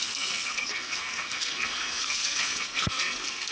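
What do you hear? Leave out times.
Mountain bike rolling over a dirt singletrack.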